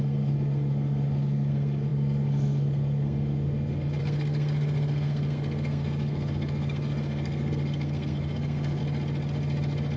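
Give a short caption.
A 2006 Orion VII first-generation diesel-electric hybrid transit bus running, with a steady low drivetrain hum.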